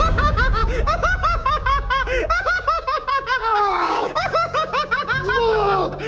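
A man laughing hard, a long unbroken run of quick ha-ha syllables, about four or five a second.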